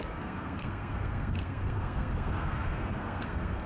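Spinning fishing reel being cranked to retrieve the line, ticking lightly every half second or so. Under it runs a steady low rumble of distant road traffic.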